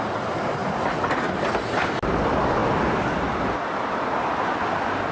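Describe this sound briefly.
City street traffic: cars and buses passing, with a low engine hum and tyre noise that swell and fade as vehicles go by.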